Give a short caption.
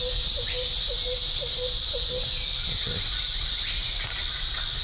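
Steady chorus of insects, high-pitched and unbroken.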